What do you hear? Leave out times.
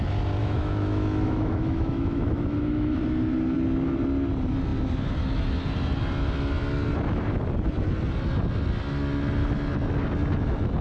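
Onboard sound of a Yamaha YZF-R125's single-cylinder 125 cc four-stroke engine at speed on a track, its pitch climbing and dropping back again and again as the rider accelerates and shifts gears, over heavy wind rush on the camera microphone.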